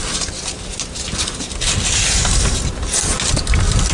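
Adhesive Velcro tape and its paper backing being handled and pressed along a metal door frame: rustling and crinkling with a few sharp clicks and taps. A low rumble builds near the end.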